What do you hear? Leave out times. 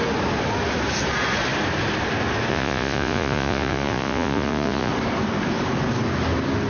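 Steady roadside street traffic, motorbikes and cars passing, with voices in the background.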